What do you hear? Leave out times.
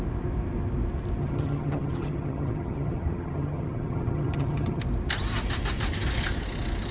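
A car running, heard from inside the cabin as a steady low engine and road rumble.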